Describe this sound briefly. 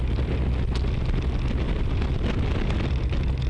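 The Pitts S-2B biplane's six-cylinder Lycoming aero engine and propeller running steadily, heard over wind buffeting the tail-mounted microphone.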